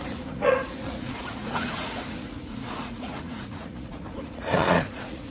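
Light handling noise: soft rustling and rubbing as a packaged item is unwrapped and unfolded, with a brief louder rustle under a second in and another near the end.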